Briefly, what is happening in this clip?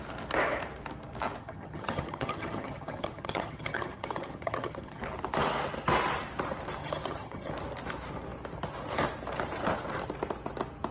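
Plastic packaging being handled: a frosted plastic box and sheet rustling and scraping, with several sharp knocks as it is set down and tapped against the counter.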